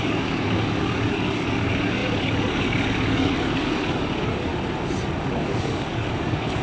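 Diesel locomotive of a container freight train running with a steady low engine drone.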